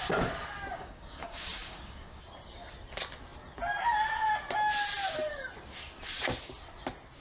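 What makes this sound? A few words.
rooster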